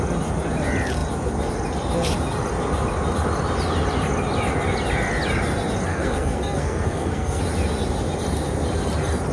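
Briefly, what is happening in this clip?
Birds calling over and over in short calls, over a steady low background rumble.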